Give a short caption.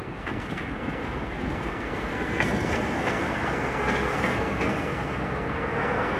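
Materfer passenger coaches rolling slowly past on the track.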